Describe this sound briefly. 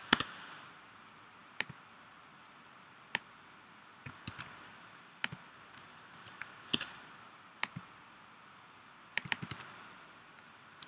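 Computer mouse clicks and keyboard key presses, sharp and irregular, a dozen or so spread out with a few coming in quick little clusters, as text is selected, copied and pasted between browser tabs.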